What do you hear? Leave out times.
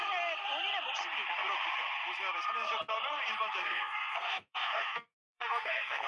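Arena crowd at a volleyball match heard through a TV sports broadcast: many voices at once, steady throughout.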